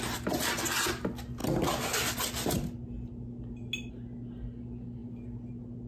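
Box items being handled, clattering and clinking like crockery, for about three seconds before it stops; one small click follows about three and a half seconds in.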